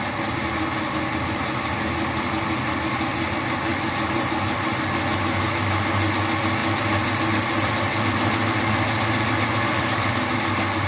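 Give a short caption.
Märklin H0 BR 247 Vectron model locomotive running on a rolling-road test stand, its motor and the rollers whirring steadily. The whir grows louder throughout as the locomotive is stepped up through its speed steps during a speed-curve measurement, running in reverse.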